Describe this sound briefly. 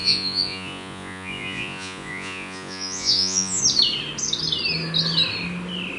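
Birds calling.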